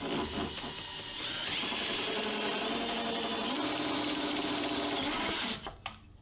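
Cordless drill driving a right-angle drill attachment, drilling a hole through the cowl panel. The motor whine steps up in speed about one and a half seconds in, runs steadily, and stops near the end.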